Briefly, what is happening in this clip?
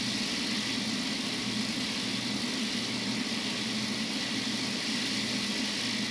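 Rainbow RainMate humidifier running: its small electric motor hums steadily while the spinning impeller churns and splashes the water in its glass bowl, giving an even watery hiss over the hum.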